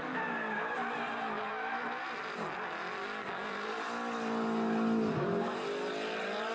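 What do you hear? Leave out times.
Nissan S13 drift car with a turbocharged SR20DET engine, its revs rising and falling again and again through a drift. The tyres skid and hiss on wet pavement under the engine.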